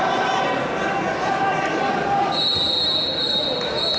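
Spectator voices and shouting fill the gym. About two and a half seconds in, a high, steady whistle starts and is held for well over a second, standing out above the crowd as a wrestler is taken down.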